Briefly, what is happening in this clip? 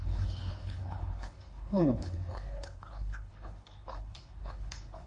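A person chewing and smacking their lips while eating rice noodles and chicken feet, with many small wet mouth clicks.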